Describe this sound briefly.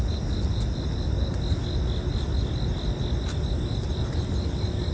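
Insects chirping in a fast, evenly pulsing high trill, over a steady low rumble.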